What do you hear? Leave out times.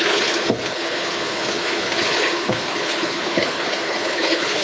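Kitchen tap water running into and over a stainless-steel pot in a steel sink as it is rinsed out, with a few knocks of the pot against the sink.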